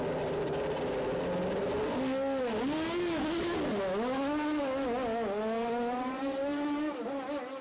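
Single-seater racing car engine holding a steady high idle, then blipped repeatedly from about one and a half seconds in. The revs swoop down and up several times and climb near the end.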